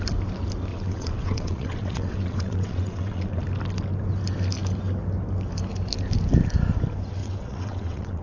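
Spinning reel on an ultralight rod being cranked against a hooked fish: irregular light clicks over a steady low hum, with a louder low thump of handling about six and a half seconds in.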